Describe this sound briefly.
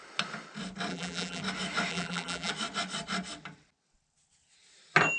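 Hand file strokes on the steel muzzleloader barrel, filing the edge of a fitted dovetail lug flush with the barrel. Two long runs of rapid strokes come first.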